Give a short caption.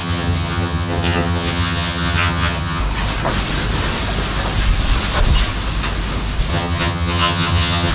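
A scouring pad scrubbed by hand over stainless steel sheet: a continuous rasping scrub made of many quick strokes, cleaning off residue left after bicarb and white vinegar.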